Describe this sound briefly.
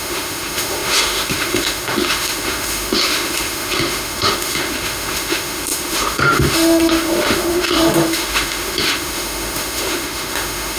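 Tableware clinking during a meal eaten by hand: scattered light taps and clicks of ceramic plates and dishes.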